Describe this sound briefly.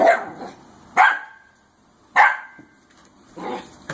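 Puppies barking and yipping in play.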